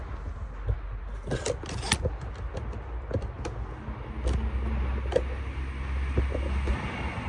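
A low steady rumble that swells from about four and a half to six and a half seconds in, under scattered clicks and brief rustles of a person moving close past leafy shrubs.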